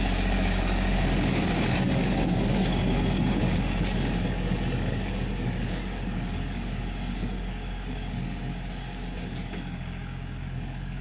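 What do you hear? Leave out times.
John Deere 770 compact tractor's three-cylinder diesel engine running.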